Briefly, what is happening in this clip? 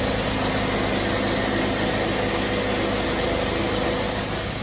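A screening machine's engine running steadily, its note shifting a few times.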